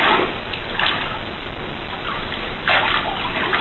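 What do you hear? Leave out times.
Water splashing and sloshing in a shallow plastic kiddie pool as dogs paw at a floating ball and wade in, with a few louder splashes.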